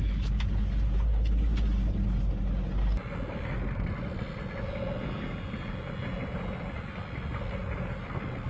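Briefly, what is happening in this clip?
Small outboard motor running steadily as the boat trolls, with the rush of water against the hull.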